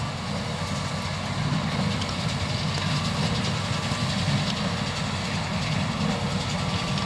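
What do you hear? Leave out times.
New Holland T7.210 tractor running while a Massey Ferguson 186 small square baler works behind it: a steady mechanical din.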